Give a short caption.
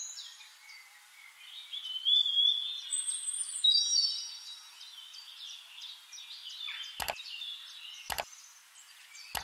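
Birdsong from many small birds chirping and trilling, heard only in the high range with all low sound cut away.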